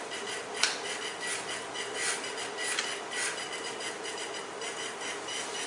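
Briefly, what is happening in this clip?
Small geared drive motors of a Robbo robot whirring with a steady whine and irregular clicks as the robot edges along a line under program control.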